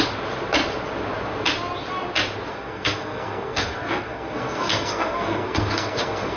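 Wide-bladed kitchen knife slicing spring onions on a wooden cutting board: a sharp knock of the blade on the board about every two-thirds of a second, around ten chops in all.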